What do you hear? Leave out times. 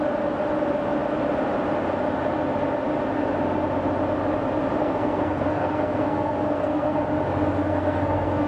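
Cassiopeia sleeper train (E26-series coaches behind an EF64 electric locomotive) pulling out and rolling past at low speed, a continuous rail and wheel rumble.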